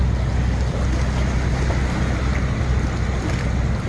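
Steady outdoor ambience by the sea: an even low rumble with a hiss over it, unbroken throughout.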